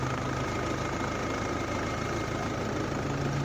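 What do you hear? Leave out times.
Hyundai Santa Fe's 2.0 CRDi D4EA four-cylinder common-rail turbodiesel running at a steady idle.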